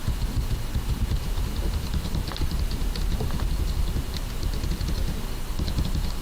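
Computer keyboard typing: irregular light key clicks, over a steady low rumble.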